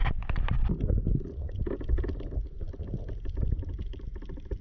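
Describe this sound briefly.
Water noise picked up by a spearfisher's action camera: a muffled rush and rumble of water with scattered knocks and clicks.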